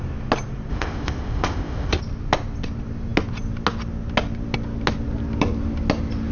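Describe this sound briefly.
Knife blade chopping into palmyra palm fruits.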